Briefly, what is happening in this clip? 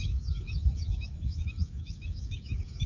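Wind buffeting the microphone with a low rumble, while many small birds chirp in quick repeated calls. A steady high-pitched whine sits underneath.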